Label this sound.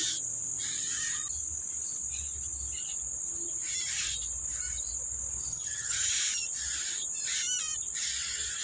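bird chicks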